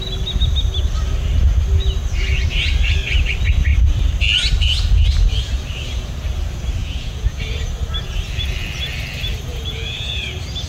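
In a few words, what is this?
bird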